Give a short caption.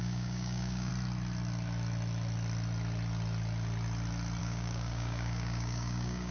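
Farm tractor engine running at a steady, even speed: a low, constant engine drone with no revving.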